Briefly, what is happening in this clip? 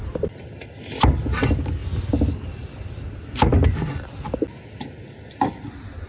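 Knife chopping on a thick round wooden chopping board.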